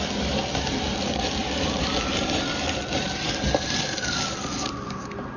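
Hand-cranked apple peeler-corer-spiralizer turning an apple, its blade scraping and shaving off the peel as it spiral-cuts the flesh. Near the end a siren starts wailing, its pitch falling.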